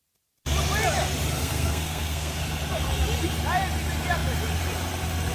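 Mitsubishi Pajero SUV's engine running steadily with a low hum as it wades through deep river water, starting about half a second in. Short shouts from onlookers rise over it twice.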